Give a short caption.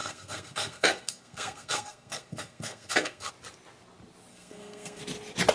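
Kitchen knife cutting and scraping fish on a wooden cutting board: runs of quick rasping strokes and taps as the flesh is filleted and the skin worked over.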